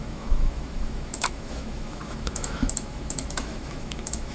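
A handful of irregularly spaced, light computer mouse clicks.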